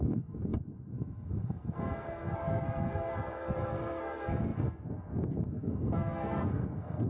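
Horn of an approaching VIA Rail train: one long blast of about two and a half seconds, then a short one about a second and a half later. A steady low rumble runs underneath.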